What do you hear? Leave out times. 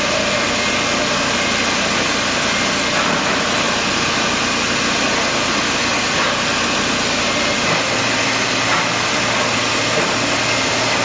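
Weeke Optimat BP 100 CNC router running, a steady loud hiss and hum with faint ticks.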